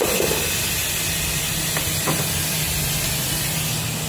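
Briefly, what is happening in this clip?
Automatic screw driving machine at work.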